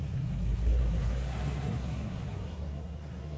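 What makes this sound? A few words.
car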